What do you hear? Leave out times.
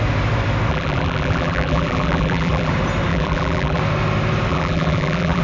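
Several diesel tractor engines, the stuck Sonalika DI 750's among them, running hard under heavy load as they strain to free a loaded trailer from mud. The engine note holds steady.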